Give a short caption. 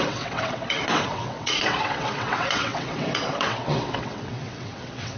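A metal spoon stirring whole in-shell peanuts in water in a cooking pot. It gives a string of sharp clinks and knocks as it strikes and scrapes the pot and pushes the shells against each other.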